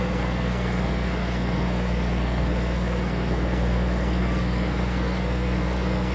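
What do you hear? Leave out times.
Large band sawmill running with a steady mechanical hum as its blade saws through a big trembesi log.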